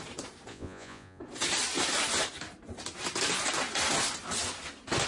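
Gift wrapping paper crinkling and tearing as it is pulled off a cardboard box, in irregular bursts with two brief pauses, louder from about one and a half seconds in.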